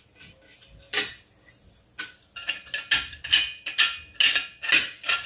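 Small folding spade-hatchet tool being worked by hand: a few faint clicks, then from about halfway a run of sharp metallic clicks, roughly two a second, as its parts are folded and locked.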